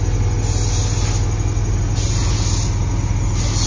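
Three hissing spray bursts, each under a second, switching on and off sharply over a steady low engine hum.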